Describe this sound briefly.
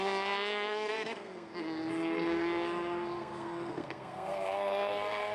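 Racing car engines at high revs going up through the gears, the pitch climbing and dropping back again and again with each gear change as cars accelerate along the circuit.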